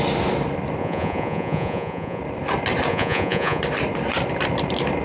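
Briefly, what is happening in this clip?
A deck of tarot cards being shuffled in the hands and dealt onto a table: three runs of quick card clicks.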